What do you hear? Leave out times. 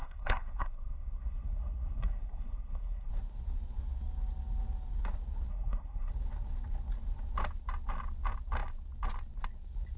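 Car driving in city traffic, heard from inside the cabin: a steady low road and engine rumble.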